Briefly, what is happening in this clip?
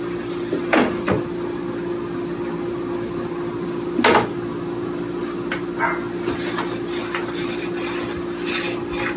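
Ski edge scraper drawn along the steel edge of a ski in a few short, separate strokes.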